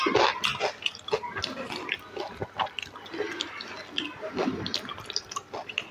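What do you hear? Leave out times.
Close-miked eating: crisp aloo papad dipped in custard kheer being bitten and chewed, with sharp crunches at irregular intervals.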